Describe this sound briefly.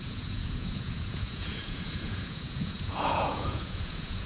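Steady high-pitched insect chorus filling the woods, over a low rumble.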